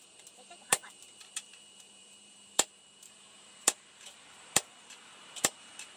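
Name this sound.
blacksmith hammer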